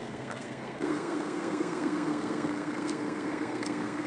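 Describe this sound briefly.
LAZO automatic ramen machine (a "Han River ramen" cooker) running: a steady hum.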